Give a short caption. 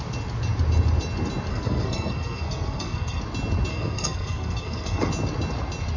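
Freight boxcars rolling slowly on yard track, a steady low rumble with soft swells as wheels pass.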